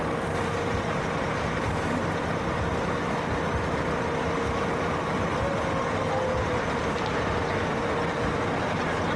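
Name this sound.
coach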